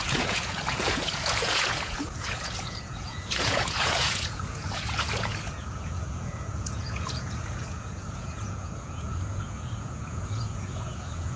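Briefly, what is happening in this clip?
A hooked snakehead (murrel) thrashing and splashing at the surface as it is played on a rod, in several bursts.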